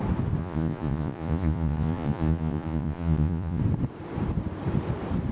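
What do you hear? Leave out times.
Wind buffeting the microphone of a camera riding along on a moving bicycle: a steady, gusting low rumble.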